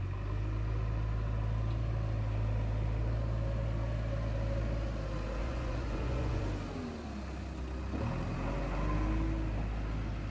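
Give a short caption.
JCB 3DX backhoe loader's diesel engine running under load while moving soil.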